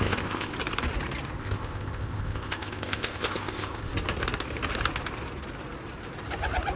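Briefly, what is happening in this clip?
Domestic pigeons cooing in a pigeon loft.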